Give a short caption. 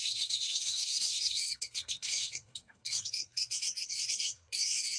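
Lovebird chattering in a rapid, high-pitched stream of squeaky twitters.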